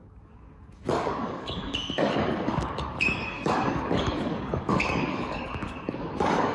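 A tennis rally on an indoor court: sharp pops of rackets striking the ball and the ball bouncing, about one a second, starting about half a second in, each ringing on in the echoing hall. Near the end comes a duller, low thud.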